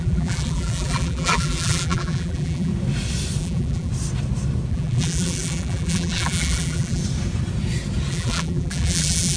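Paper pages of a hand-bound book being turned and slid by hand: several soft rustles and scrapes of paper over a faint, steady low hum.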